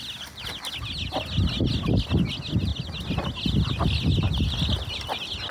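A flock of two-to-three-week-old Sussex chicks peeping rapidly and without a break as they feed. Low soft thumps are mixed in from about one and a half seconds in until near the end.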